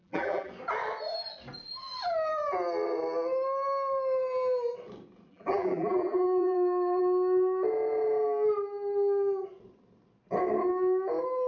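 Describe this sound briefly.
Golden retriever howling.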